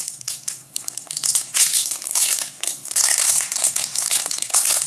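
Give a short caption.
A Cadbury Dairy Milk Crispello bar's plastic wrapper crinkling as it is torn open and unwrapped by hand.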